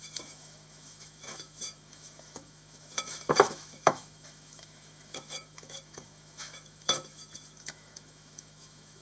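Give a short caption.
Hands folding and kneading soft bread dough in a ceramic mixing bowl, with irregular sharp clicks and knocks against the bowl.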